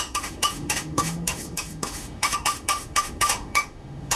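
Metal tongs clinking and scraping against a stainless steel pan, scraping out the last of a thick sauce: a quick, irregular run of ringing metallic clinks that pauses briefly near the end before a few more.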